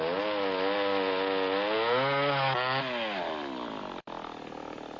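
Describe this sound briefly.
Two-stroke chainsaw cutting into a large tree trunk.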